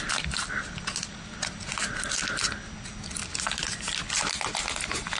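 Small plastic zip bag crinkling and clicking faintly as a strand of shell pearl beads is worked back into it, the crackles sparse at first and busier near the end.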